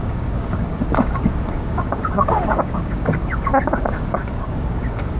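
Chickens clucking: a short cluck about a second in, then a quick run of clucks that stops after about four and a half seconds.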